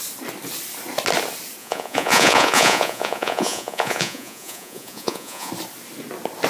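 A spoon knocking and scraping against a plastic frosting tub and bowl while scooping frosting out: scattered clicks and taps, the loudest pair about two and a half seconds in.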